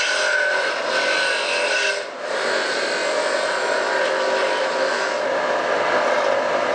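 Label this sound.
bench grinder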